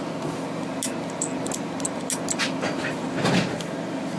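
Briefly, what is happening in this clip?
Old garage door opener magnetic relay (24 V AC coil) being worked back and forth by hand, its armature and contacts snapping open and shut in sharp metallic clicks at irregular intervals. The clicking works freshly applied oil into the relay's sticking pivot points.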